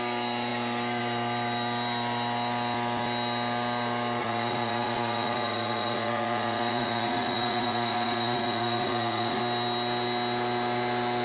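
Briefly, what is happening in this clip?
Backpack mist blower's 82.4 cc two-stroke engine (KK-MDS-20L) running steadily at full speed, around 7000 rpm, with the rushing air blast from its spray pipe. The engine pitch holds constant throughout.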